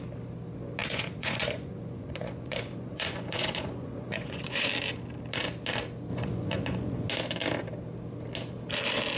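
Glass mancala stones clicking against one another and clattering into the pits of a wooden board as they are set out four to a pit, in short irregular clusters of sharp clicks about every second.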